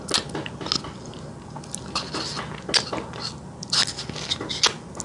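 Wet mouth sounds of eating soft durian flesh: chewing, lip smacks and finger-licking, with a few sharp clicks spaced a second or more apart.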